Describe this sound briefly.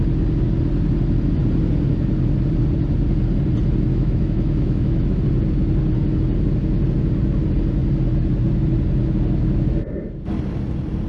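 Motorcycle engines idling steadily, a deep even rumble with no revving.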